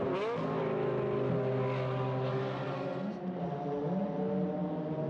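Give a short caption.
Ferrari 360 GTC race car's 3.6-litre V8 running hard on track.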